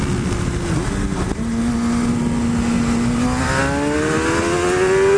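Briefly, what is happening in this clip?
Sport bike engine pulling hard and shifting up.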